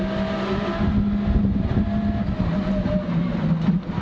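Skoda World Rally Car's turbocharged four-cylinder engine heard from inside the cabin, holding a steady note under load with road and tyre rumble underneath. Its pitch dips slightly near the end.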